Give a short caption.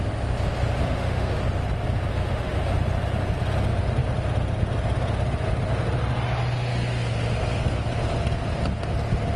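BMW boxer-twin touring motorcycle engine droning steadily at cruising speed, with wind rushing over the bike-mounted microphone.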